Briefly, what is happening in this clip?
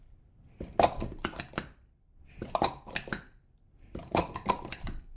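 Plastic sport-stacking cups being stacked up into three pyramids and back down on a stacking mat at speed.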